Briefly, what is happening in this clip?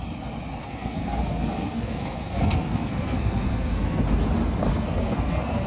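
Small pickup truck driving past through a flooded, muddy road: its engine running and its tyres splashing through the water.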